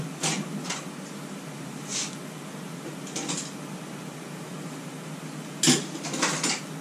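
Scattered light clicks and clatters of hand tools being handled and rummaged through, with a small burst of knocks about five and a half seconds in, over a steady low room hum.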